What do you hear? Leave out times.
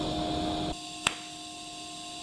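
Steady electrical hum with a light hiss from a Miller Dynasty 210 TIG welder's arc on thin stainless tubing.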